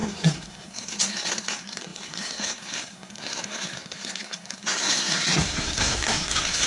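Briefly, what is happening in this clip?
Thin clear plastic bag crinkling as it is pulled off plastic model-kit sprues.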